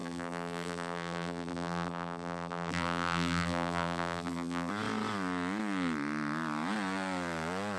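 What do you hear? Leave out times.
Enduro dirt bikes racing through deep sand, engines revving hard with the pitch climbing and dropping again and again as the riders work the throttle and shift, with more than one bike heard at once at times.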